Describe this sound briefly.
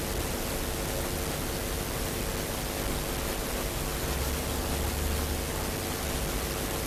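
Steady hiss with a faint, steady low hum underneath: the background noise of the recording, with no distinct event.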